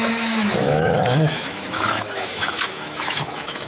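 Kangal dogs play-fighting: a drawn-out whining growl that stops about half a second in, then a short rough growl around a second in, followed by faint scuffling.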